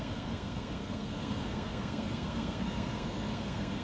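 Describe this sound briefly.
Steady low hum with an even rush of air: the running background noise of a car, its ventilation fan blowing.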